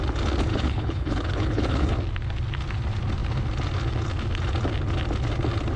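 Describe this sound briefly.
Wind buffeting the microphone of a camera carried along on a moving bicycle: a steady, heavy low rumble with a hiss above it.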